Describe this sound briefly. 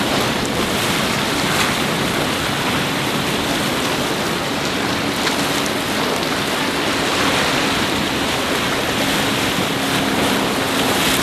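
Choppy surf and breaking wake with wind buffeting the microphone, under the low steady drone of a motor yacht's engines running past, the drone dropping slightly in pitch as it goes by.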